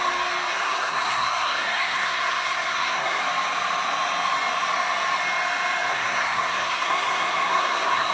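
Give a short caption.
Handheld electric heat gun running steadily.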